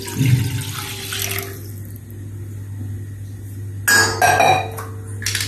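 Milk pouring into a nonstick frying pan, stopping about two seconds in. About four seconds in comes a short cluster of louder clinks and knocks, the loudest sounds here, with one more near the end.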